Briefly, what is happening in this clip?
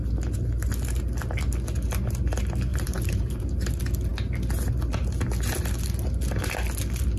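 Kitchen food-prep sounds.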